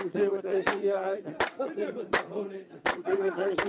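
Men singing a shtawi folk chant, voices held and bending in pitch, over sharp handclaps in a steady beat of about one clap every three-quarters of a second.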